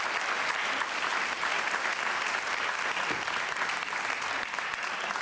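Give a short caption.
Audience applauding.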